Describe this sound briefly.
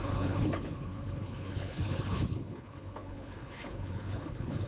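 JCB 3DX backhoe loader's diesel engine running, its loudness rising and easing as the backhoe arm digs and lifts loads of wet soil. A few sharp knocks are heard.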